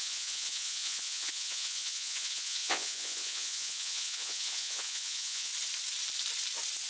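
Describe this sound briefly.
Thick beef steak and marinated pork slices sizzling on a hot steel griddle plate, a steady high hiss.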